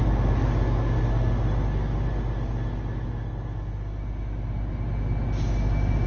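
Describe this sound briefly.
A DB Class 66 diesel locomotive's two-stroke EMD V12 engine runs with a heavy, steady low hum.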